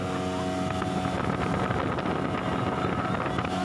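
Speedboat outboard motor running steadily under way, with the rush of water and wind over the boat.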